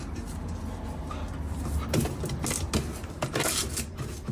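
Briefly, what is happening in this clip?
Cardboard shipping box knocking and scraping on a concrete doorstep as a corgi drops it and picks it up again in its mouth: several short, sharp knocks spread through the stretch, over a low steady rumble.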